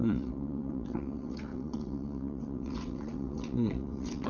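Close-up chewing of Doritos nachos loaded with toppings: short crisp crunches and wet mouth sounds over a steady low hum. Two brief low voice sounds drop in pitch, one just after the start and one near the end.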